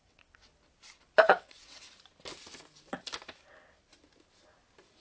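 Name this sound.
gasp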